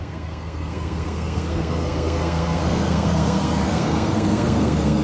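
A coal truck going by on the road: its diesel engine's steady drone and tyre noise grow louder as it comes near, loudest near the end.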